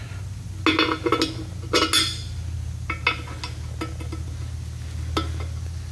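Steel bolt adapters clinking against the aluminium drill fixture plate as they are slid into its holes by hand: two sharper, ringing clinks about a half and one and a half seconds in, then several lighter clicks.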